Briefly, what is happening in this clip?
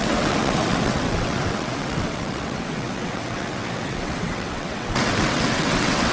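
Sea surf breaking and washing in the shallows: a continuous rush of white water.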